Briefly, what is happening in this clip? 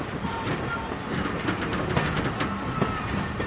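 Passenger train running on the rails, heard from an open window of the moving coach: a steady rumble of wheels on track with scattered clicks.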